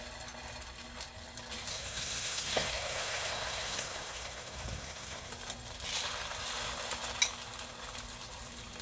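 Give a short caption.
Egg-dipped slices of Spam frying in oil in a nonstick pan, sizzling and crackling steadily. Tongs click against the pan now and then as the slices are turned.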